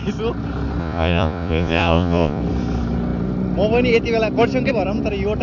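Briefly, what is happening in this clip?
Motorcycle engine running steadily as the bike rides along a road.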